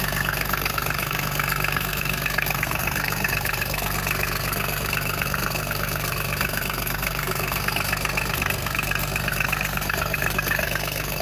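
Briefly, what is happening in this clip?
Small inboard marine diesel engine idling steadily, an even rhythmic running sound that holds the same pace throughout.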